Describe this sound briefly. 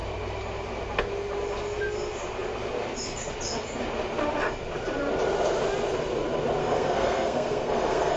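Tobu 10030 series electric train running, heard on board, with a steady rumble of wheels on rail. The motor and gear hum rises slowly in pitch as the train gathers speed, with a couple of sharp clicks from the track.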